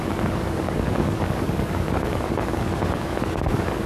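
Surface noise of an old optical film soundtrack: a faint steady hum with scattered crackles and pops, a few of them sharper, about a third of half a second in and again around three and a half seconds in.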